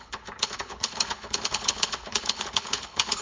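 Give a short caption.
1970 Royal Sprite manual portable typewriter, built by Silver-Seiko, being typed on at speed: a fast, snappy run of key strokes, the type bars striking a fairly hard platen. The typing stops for a few brief pauses.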